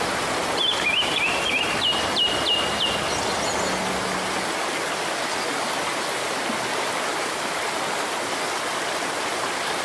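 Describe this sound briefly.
Steady rain falling on foliage, an even hiss throughout.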